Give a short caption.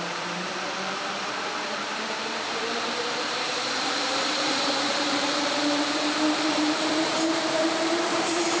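Berlin S-Bahn electric train moving through a station, its drive whine rising steadily in pitch and getting louder as it gathers speed over the rumble of the wheels.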